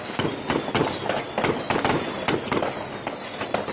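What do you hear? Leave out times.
Dense, continuous fireworks: constant bangs and crackles from many rockets and firecrackers going off across a city, with overhead shells bursting.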